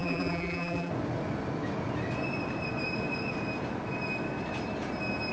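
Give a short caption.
A diesel-hauled passenger train passing on the adjacent track.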